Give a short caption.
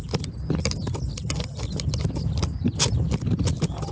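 Bicycle rolling fast over a bumpy dirt track: a steady low rumble with many irregular clicks and rattles as the bike jolts over the ruts.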